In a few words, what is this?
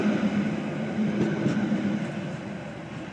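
electric train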